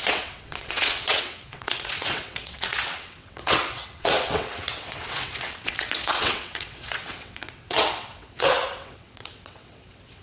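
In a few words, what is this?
slime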